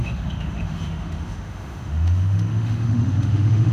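Low engine rumble of a road vehicle in passing traffic, growing louder about two seconds in.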